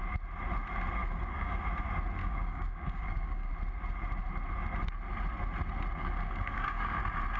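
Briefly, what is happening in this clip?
Steady wind rush buffeting an action camera's microphone during a fast bicycle descent, with a deep, continuous rumble underneath from wind and tyres on asphalt.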